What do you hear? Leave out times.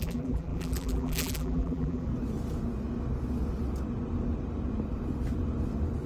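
Steady low hum of a passenger ferry's onboard machinery and ventilation heard inside a small cabin, with faint steady tones.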